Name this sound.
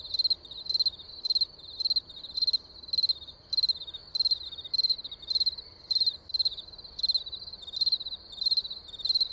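cricket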